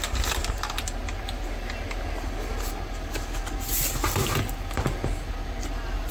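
Small clicks, taps and light rustling from handling coin albums and turning their cardboard pages, with a cluster of clicks at the start and two sharper clicks about four and a half seconds in.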